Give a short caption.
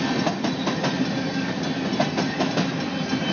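Covered hopper cars of a Union Pacific grain train rolling past close by: a steady rumble of steel wheels on rail, with frequent clicks and clacks.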